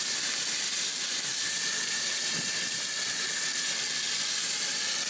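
Tractor driving a Tehnos flail mulcher through corn stalks as it moves away: a steady engine and rotor noise with a thin, steady high whine.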